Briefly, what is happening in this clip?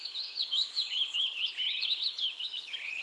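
Several songbirds singing at once.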